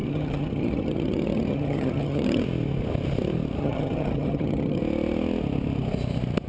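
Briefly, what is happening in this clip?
Motocross dirt bike engine ridden hard on a dirt track, revs rising and falling over and over through gear changes and corners. It is loud and close, heard from on the bike itself.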